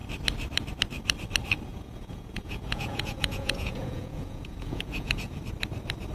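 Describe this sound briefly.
An old hacksaw blade scraping between the copper commutator segments of a starter motor armature, in repeated runs of quick scratching strokes with short pauses. It is clearing carbon brush debris out of the gaps between the segments.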